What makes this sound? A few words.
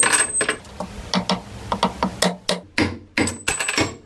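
power tool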